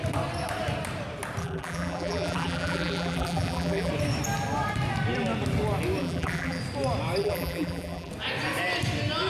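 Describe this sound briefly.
A basketball bouncing on a gym's hardwood court during a youth game, with knocks and steps of play and a steady babble of voices, all echoing in the large hall.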